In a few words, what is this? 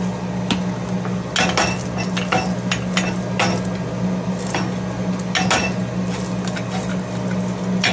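pepper mill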